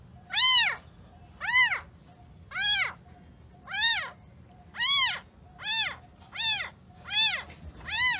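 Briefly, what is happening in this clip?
Young kitten mewing over and over.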